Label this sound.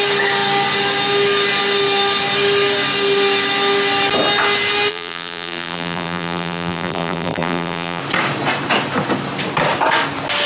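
machinery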